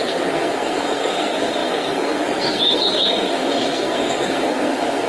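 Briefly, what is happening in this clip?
Small forest birds calling.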